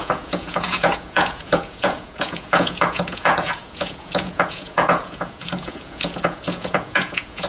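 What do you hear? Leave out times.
A metal fork mashing and chopping hard-boiled eggs in a bowl.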